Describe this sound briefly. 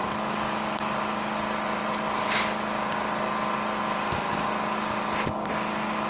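Steady mechanical hum throughout.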